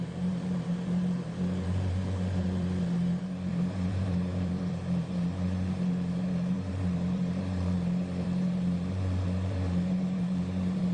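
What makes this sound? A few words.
car engine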